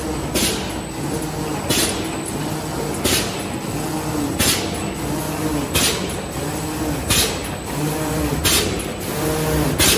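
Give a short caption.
Automatic plastic mailer bag making machine running with a steady mechanical hum and whir, cycling evenly.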